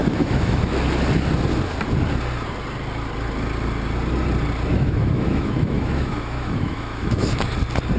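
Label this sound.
motorcycle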